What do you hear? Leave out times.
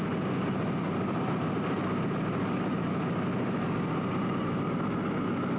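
Ford Tri-Motor's three radial engines and propellers droning steadily in cruise, heard from inside the cabin.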